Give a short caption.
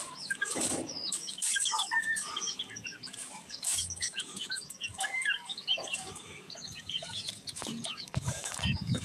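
Aseel chickens clucking and chirping in a wire-mesh coop, with many short, high chirps throughout. Scattered sharp knocks are heard.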